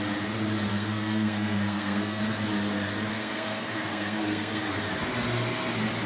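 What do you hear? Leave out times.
Bagless upright vacuum cleaner running steadily over a rug, its motor hum and high whine continuous, with the pitch wavering slightly as it is pushed back and forth.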